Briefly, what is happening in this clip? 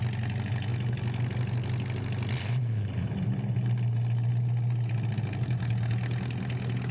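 The Chevy 283 cubic-inch V8 of a 1963 Chris Craft Custom Ski idling steadily just after starting.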